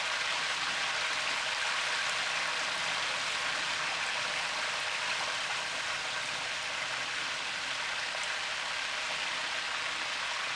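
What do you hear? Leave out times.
A whole turkey deep-frying in a pot of hot oil: a steady sizzle of the oil bubbling around the bird, easing a little in loudness over the stretch.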